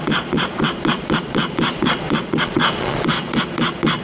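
Hand scraper draw-scraping a soft Turcite wear strip on the underside of a lathe cross slide, in quick, even strokes about four a second, each a sharp click followed by a short scratch. The strokes are knocking down the high spots left by the marking blue.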